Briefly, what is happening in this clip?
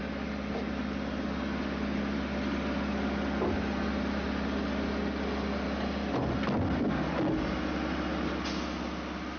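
Landing gear of a MiG-23BN being retracted in a ground test, over a steady machine drone.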